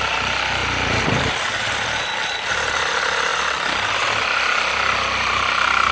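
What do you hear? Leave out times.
Reciprocating saw running steadily as its blade cuts through the metal end of a microwave magnetron held in a vise.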